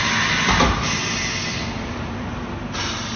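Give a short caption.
Positive-pressure vacuum thermoforming machine cycling.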